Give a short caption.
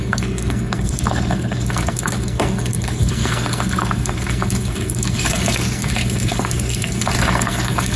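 Raw Italian sausages being laid one by one into hot olive oil in a stainless steel skillet.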